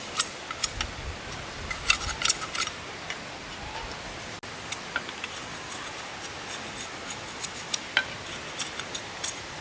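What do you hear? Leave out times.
A run of short, sharp clicks, like small hand-tool work.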